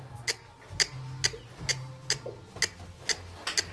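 Shod horse's hooves striking a hard floor in a steady rhythm, about two sharp clicks a second: a horse being schooled in dance steps. A faint low hum comes and goes under it.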